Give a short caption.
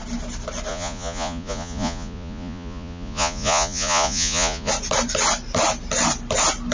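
Pencil scratching on sketchbook paper.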